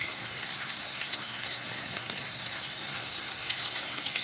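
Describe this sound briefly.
Potato sticks frying in hot oil in a frying pan.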